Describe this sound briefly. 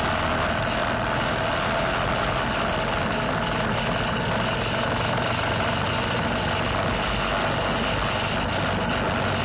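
Motorcycle engine running steadily at highway cruising speed, mixed with road and wind noise from riding.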